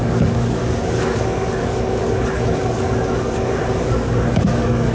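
Metal serving spoon knocking a few times against steel food pans: a couple at the start, one shortly after, and a pair plus one more near the end, over the steady hum of a refrigerated sandwich prep counter.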